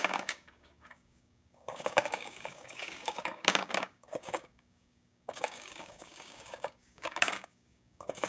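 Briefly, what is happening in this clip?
Homemade littleBits and LEGO coin bank working over and over.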